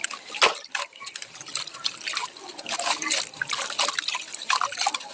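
Dry gray sandy lumps crushed and crumbled in the hand: many small gritty cracks, one sharper crack about half a second in, over the hiss of fine powder pouring down in a stream.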